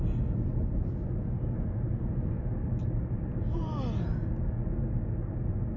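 Steady road and engine rumble inside a moving car's cabin. About four seconds in, a brief vocal sound falls in pitch.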